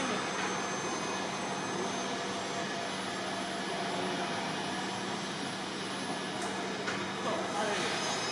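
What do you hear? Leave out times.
Automated pallet stacker and warehouse machinery running.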